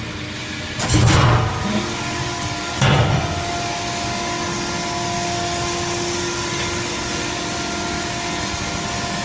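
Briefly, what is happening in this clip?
Stainless-steel bucket lift on a Seydelman self-feed meat grinder running through its dump cycle.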